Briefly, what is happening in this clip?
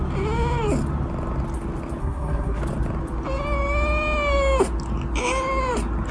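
British Longhair kitten meowing again and again: about eight short, arched meows rising and falling in pitch.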